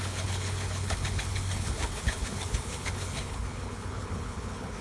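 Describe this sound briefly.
A swarm of honeybees buzzing in a steady, continuous drone.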